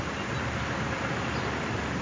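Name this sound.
dog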